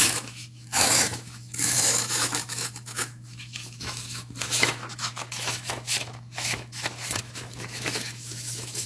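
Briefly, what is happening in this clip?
A printed sheet of paper being ripped along a ruler edge, in several short bursts of tearing with pauses between.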